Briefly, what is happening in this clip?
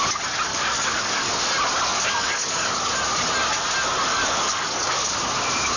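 Loud, continuous din of a large flock of caged laying hens clucking and calling together in a battery-cage hen house.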